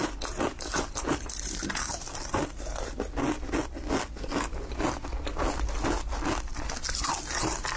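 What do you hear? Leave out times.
Ice chunks coated in matcha powder being bitten and chewed close to the microphone: a dense, unbroken run of sharp, brittle crunches.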